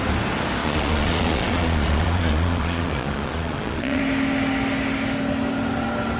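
Cars passing close by on a city street, with a low rumble that swells about one and a half seconds in. About three and a half seconds in, the sound changes abruptly to a steady mechanical hum with a few held tones.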